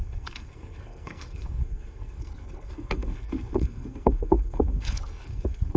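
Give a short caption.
Water slapping and lapping against the hull of a Hobie Pro Angler fishing kayak, with a low wind rumble on the microphone. Scattered knocks and clicks from the rod and gear.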